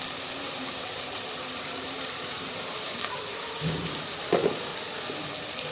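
Spice masala sizzling steadily as it fries in oil in a nonstick pot, with a couple of soft knocks about two-thirds of the way through.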